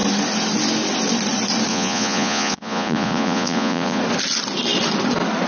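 Instant noodles sizzling in oil in a small electric pan. After a break about two and a half seconds in, the crisp fried noodle cake crunches as it is handled and cut with a spoon, loudest about a second and a half later.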